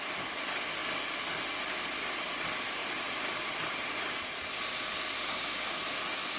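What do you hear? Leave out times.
Wood lathe running steadily, its motor giving an even hum with a constant whine as it spins a turned wooden piece.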